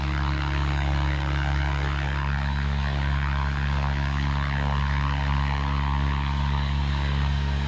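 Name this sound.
RC helicopter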